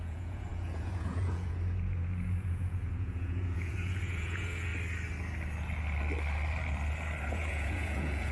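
Pickup truck engine running low and steady as the truck wades through a shallow river. Water splashing and rushing around the wheels joins in about halfway through.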